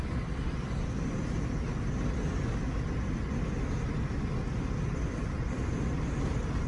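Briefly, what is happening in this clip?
Steady low rumble of a car driving at cruising speed, heard from inside the cabin: tyre, engine and wind noise.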